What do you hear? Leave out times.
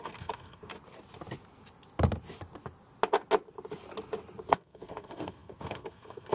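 Irregular clicks and light rattles of plastic wiring-harness parts being handled and fitted back together by hand.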